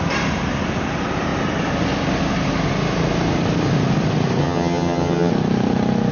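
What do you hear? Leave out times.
Truck engines labouring up a steep mountain road, with other traffic.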